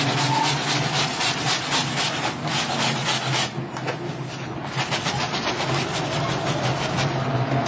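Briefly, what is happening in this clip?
Wet rug being scrubbed and rinsed: a motor hums steadily under rapid, even scrubbing and water noise.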